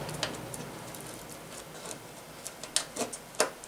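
A few faint clicks and taps of a small screwdriver against a TV's circuit board and metal chassis: one about half a second in, then three close together near the end.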